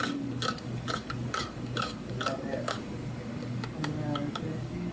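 A spoon stirring green paste in a stainless steel bowl, clicking against the bowl in an even rhythm about twice a second.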